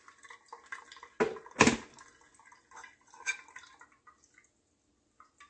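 Hot water poured in a thin stream from a gooseneck kettle onto ground coffee in a paper-lined pour-over dripper, wetting the grounds for the bloom. Two sharp knocks come about one and one and a half seconds in as the kettle is set back down on its base, followed by a few small ticks.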